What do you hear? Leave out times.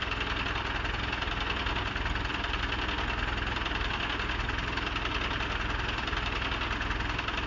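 Mobile cranes' diesel engines running steadily as they hoist a heavy steel tower upright.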